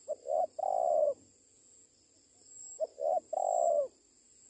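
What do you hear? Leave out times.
Spotted dove (tekukur) cooing.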